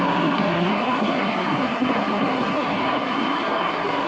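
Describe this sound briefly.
HO scale Märklin model diesel railcar running into the station, giving a steady engine-like drone.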